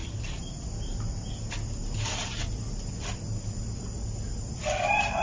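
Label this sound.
rooster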